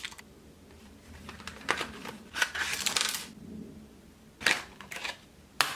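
Clear plastic blister packaging of a model-railway track piece being handled and pulled open: a run of light clicks, a crinkling rustle in the middle, then two sharp plastic snaps near the end.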